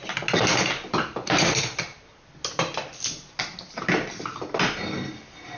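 Workbench clatter of metal tools and parts being picked up and set down: five or six short, sharp bursts over several seconds.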